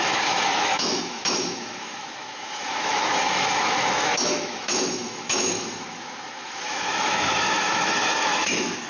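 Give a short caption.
Hammer blows ringing on steel.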